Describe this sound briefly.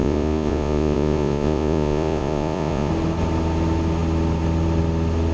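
Single-engine light aircraft's piston engine and propeller droning steadily in cruise, heard from inside the cockpit.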